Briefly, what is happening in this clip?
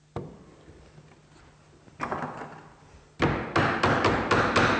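A mallet knocking the glued top rail of a wooden chair back down onto its legs and slats during reassembly.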